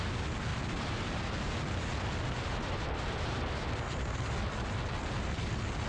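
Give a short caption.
Heavy wind noise buffeting the microphone of a rider on a 2020 Yamaha MT-07 at highway speed: a loud, steady rush with a deep rumble.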